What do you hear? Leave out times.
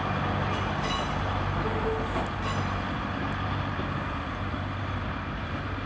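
Northern class 156 diesel multiple unit's underfloor Cummins diesel engines running as the train pulls away.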